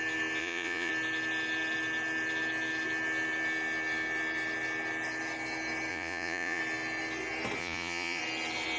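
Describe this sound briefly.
A small electric motor runs steadily with a constant whine and hiss, holding the same pitch and level throughout.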